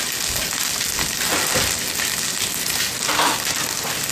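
Butter sizzling around a folded low-carb tortilla quesadilla frying in a nonstick pan: a steady hiss with scattered small pops and crackles. The butter is foaming and browned, heated a little too much.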